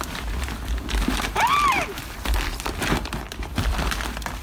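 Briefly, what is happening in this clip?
A plastic garden-soil bag crinkling and crackling as it is tipped and soil is poured from it into plastic buckets.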